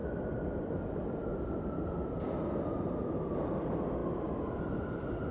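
R179 subway train approaching the station: a steady low rumble with a thin high whine that slowly falls in pitch, then a second steady whine from about four seconds in.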